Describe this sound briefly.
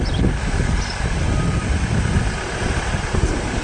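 LNER express passenger train passing over the crossing at speed.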